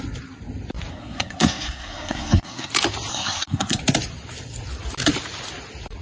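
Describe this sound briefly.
Hand pruning shears snipping through pumpkin stems and dry vines: a series of sharp, irregularly spaced clicks and snaps.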